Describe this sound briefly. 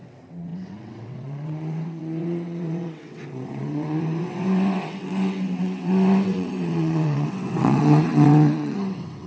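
Non-turbo 2-litre Subaru Impreza's flat-four engine, running a bit rich, revving up and down again and again as it is driven hard on snow.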